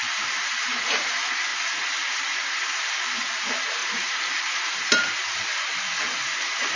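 Food sizzling steadily in a frying pan on a gas hob, with a few light clinks of kitchenware; the sharpest clink comes about five seconds in.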